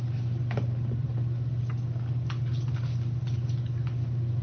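Soft scattered clicks and taps of a spoon scooping homemade tartar sauce out of a plastic container, with small wet eating noises, over a steady low hum.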